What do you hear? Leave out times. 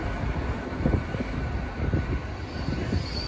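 GWR Class 802 Intercity Express Train moving along the platform: a steady rumble of wheels and running gear, with several short thumps as the wheels cross rail joints.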